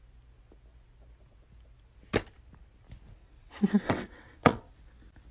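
Hollow plastic knocks from a drinking cup as a cat moves around with its head inside it. There is one sharp knock about two seconds in, a cluster of knocks around four seconds, and a last sharp knock just before five seconds.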